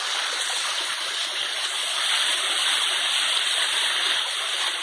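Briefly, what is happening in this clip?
Small cascading waterfall: water pouring and splashing over stepped rock ledges in a steady rush.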